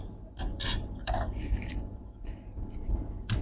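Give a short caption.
A sharp metal tool scraping and picking the edge-bonding glue from around the SMC chip on a MacBook Air logic board: a handful of short, sharp scrapes and clicks.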